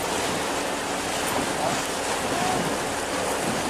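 Steady wind rushing over the microphone, with water washing past a harbour ferry under way.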